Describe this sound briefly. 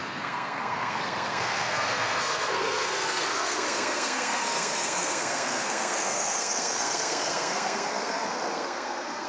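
Boeing 737 jet airliner on final approach passing low overhead.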